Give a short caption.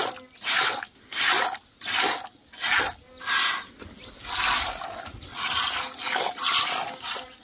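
A goat being milked by hand.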